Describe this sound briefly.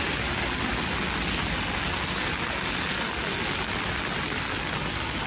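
Heavy rain falling steadily on a wet city street, with a low rumble of road traffic underneath.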